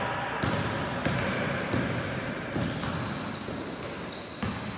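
Basketball bouncing on an indoor court: several sharp, irregular bounces, with high, steady squeaking tones from about halfway through.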